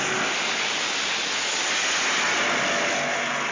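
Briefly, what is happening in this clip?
Two drag-racing dragsters, one a supercharged small-block Chevy, launching side by side.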